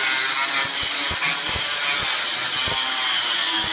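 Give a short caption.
A handheld power tool runs loudly and continuously as it cuts into a lawn mower's plastic dashboard, its whine wavering in pitch under load, with scattered knocks.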